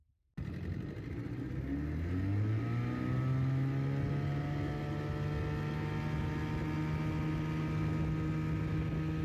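Evinrude 4.5 hp two-stroke outboard motor coming in suddenly about half a second in, rising in pitch as it speeds up over the next two seconds or so, then running steadily under way.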